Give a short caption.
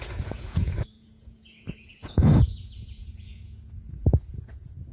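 Outdoor ambience with short bird chirps and several dull knocks.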